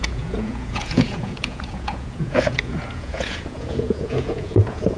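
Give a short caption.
Hand work on rubber and plastic parts in a car engine bay.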